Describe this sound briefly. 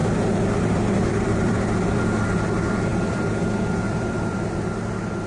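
John Deere T670i combine running as it harvests, a steady machinery drone with a few held tones.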